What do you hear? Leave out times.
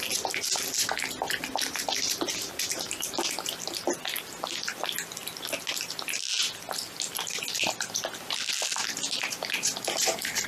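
Adult cat eating wet cat food off a plate close up: a steady run of small wet chewing and licking clicks.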